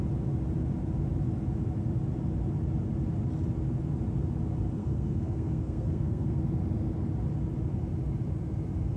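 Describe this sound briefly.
Airliner cabin noise in flight: a steady, loud rumble of engines and rushing air with a constant low hum.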